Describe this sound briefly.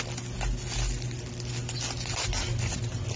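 Plastic packaging crinkling and rustling in irregular sharp crackles as it is handled and pulled open by hand, with a steady low hum underneath.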